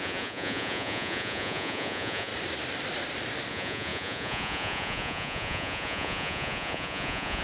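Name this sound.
stream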